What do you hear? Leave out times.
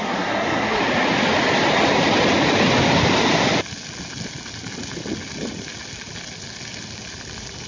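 Sea surf breaking on a pebble beach: a loud, steady wash of waves that swells toward a peak.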